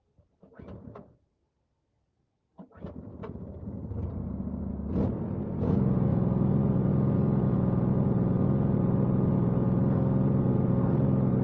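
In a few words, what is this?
gas engine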